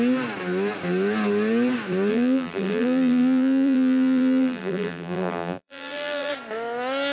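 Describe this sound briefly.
Mountain snowmobile engine revving up and down with the throttle.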